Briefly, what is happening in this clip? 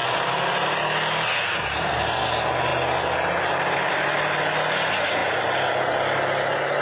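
Diesel engines of two loaded Scania and Volvo semi-trucks at full throttle in a drag race.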